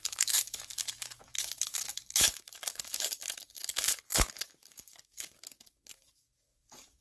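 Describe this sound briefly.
Foil wrapper of a Score football card pack being torn open and crinkled.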